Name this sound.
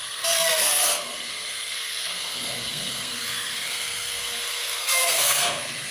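power tool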